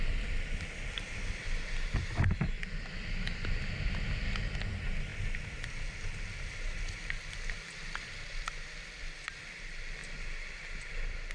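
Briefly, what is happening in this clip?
Kymco Like 125 scooter riding on a wet road: a steady rush of engine, wind and tyres on wet tarmac.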